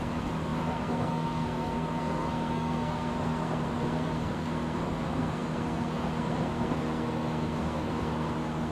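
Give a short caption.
Tobu 8000 series electric train heard from inside motor car MoHa 8270 while running: a steady motor and gear hum over wheel-on-rail noise at a fairly even speed.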